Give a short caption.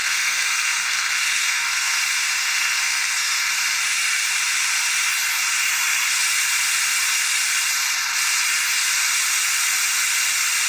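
Handheld gas torch flame hissing steadily while it heats a small steel part to a glow.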